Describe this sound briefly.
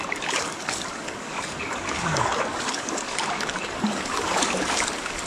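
Kayak paddle dipping into moving river water, with irregular splashes and drips over the flow of the current.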